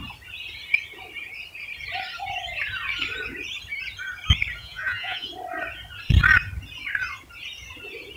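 Many small birds chirping and twittering faintly, their calls overlapping in a continuous chorus, with two low thumps about four and a half and six and a half seconds in.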